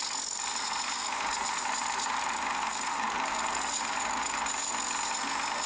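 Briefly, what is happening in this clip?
Wood lathe running while a gouge cuts the face of a spinning glued-up stacked bowl, a continuous hiss of shavings coming off that swells and eases as the cut goes, over a steady high whine.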